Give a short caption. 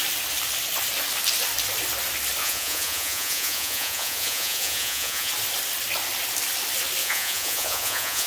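Water of the high waterfall at the grotto falling and spattering in drops like rain, a steady hiss with fine pattering.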